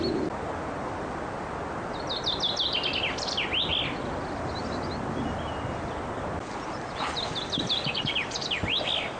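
A small songbird singing two short phrases of rapid high notes ending in quick downward sweeps, about five seconds apart, over a steady background hiss.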